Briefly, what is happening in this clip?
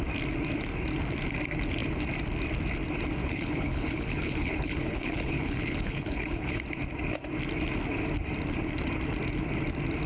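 Steady wind rush and road rumble on a handlebar-mounted camera's microphone while a road bike rides along asphalt at speed.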